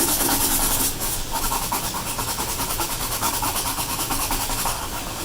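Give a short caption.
Coloured pencil scratching steadily on paper as a shape is coloured in.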